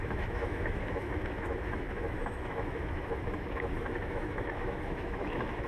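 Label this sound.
wind noise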